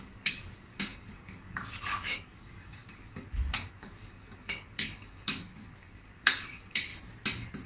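A spoon scraping and tapping against a pan as sesame seeds are stirred while they dry-roast with no oil or water, in irregular strokes about every half second.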